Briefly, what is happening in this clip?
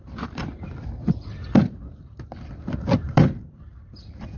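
Sticky pita dough slapped down and folded by hand in a plastic tub.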